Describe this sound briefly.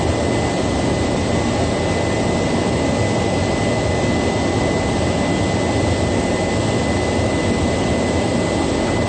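Steady hum and hiss of production-floor machinery and air handling, with a constant high-pitched whine.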